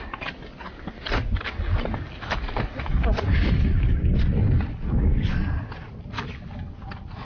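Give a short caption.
Crampons crunching and scraping in snow, step after step, an uneven run of crisp crunches.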